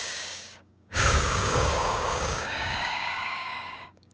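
A long, beleaguered sigh, breathed close to the microphone: a breath of about a second, a brief pause, then a longer breath that fades out near the end.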